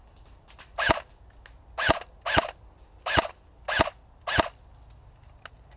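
Airsoft rifle firing six single shots in quick succession, each a sharp crack, about half a second to a second apart.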